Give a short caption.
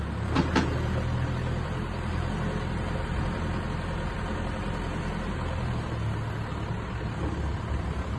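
Terex TLB890PS backhoe loader's diesel engine running as the machine manoeuvres and works its front loader arm, the engine note shifting several times.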